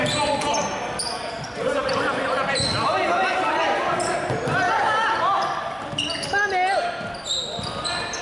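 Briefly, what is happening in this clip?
Basketball bouncing on a hardwood court during play, with indistinct voices of players and onlookers calling out, echoing in a large sports hall.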